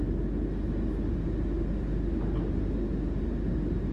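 Steady low background hum with no clear events, of the kind left by a room fan, an air conditioner or the recorder's own noise.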